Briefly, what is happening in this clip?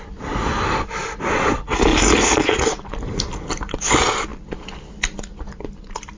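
Close-miked eating sounds: thick, jelly-like lotus root starch with nut and seed pieces slurped off a wooden spoon and chewed, in irregular bursts.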